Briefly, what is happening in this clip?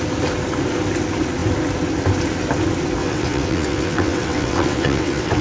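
Fish curry in coconut milk simmering in a nonstick pan, a steady bubbling hiss. A spatula stirs it, giving short taps and scrapes against the pan now and then.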